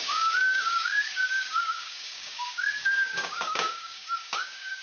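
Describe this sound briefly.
Salmon frames frying in a frying pan on a gas stove, a steady sizzle.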